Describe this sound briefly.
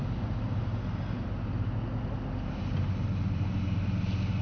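Hitachi EX1900-6 mining excavator's diesel engine running steadily under load, a deep drone.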